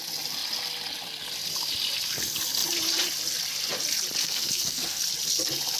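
A steady stream of water running into a plastic tub full of freshly caught fish, with scattered splashes as the water and fish move.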